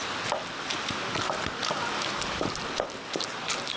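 Hot steamed pumpkin being mashed with a handheld masher in a stainless steel bowl: irregular soft knocks and squashing, with a few sharper strikes against the metal bowl that ring briefly.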